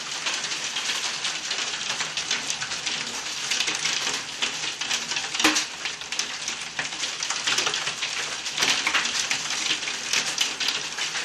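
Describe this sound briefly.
Hailstorm with heavy rain, heard from indoors through a window: a dense, steady clatter of hailstones striking the glass and outside surfaces.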